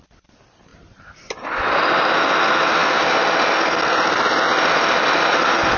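Metal lathe starting with a click about a second in, then running steadily with a high whine while boring the bearing seat in an aluminum fidget-spinner blank; the sound cuts off suddenly at the end.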